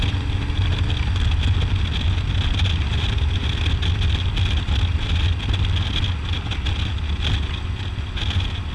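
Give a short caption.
Touring motorcycle's engine running steadily at road speed, a continuous low rumble mixed with wind rushing past the microphone.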